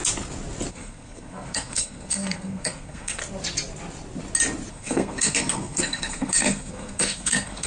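Metal spoon clinking and scraping against small glass bowls while scooping and stirring: scattered light clicks that come more often in the last few seconds.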